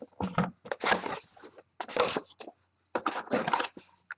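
Cardboard trading-card hobby box being opened by hand and its contents lifted out: a run of irregular crackles and sharp clicks from the packaging being handled.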